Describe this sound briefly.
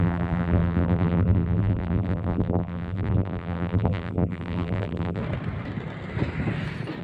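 Motorcycle being ridden along a road: steady engine and road rumble with wind buffeting the microphone, and scattered knocks and rattles over rough, patched road.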